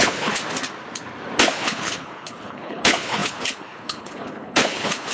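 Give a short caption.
Pump-action shotgun fired in quick succession.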